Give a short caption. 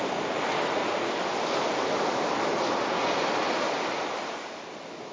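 Ocean surf: waves breaking and foaming water washing.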